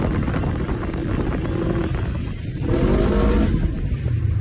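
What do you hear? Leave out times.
Side-by-side UTV engine running under load on sand dunes.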